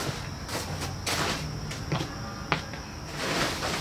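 Plastic tarp rustling and crinkling in irregular bursts as it is pulled and gathered up, with a sharp click about two-thirds of the way through.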